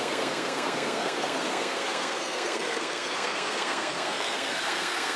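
Rushing water of a hill-stream waterfall pouring over rock, a loud, steady, unbroken rush.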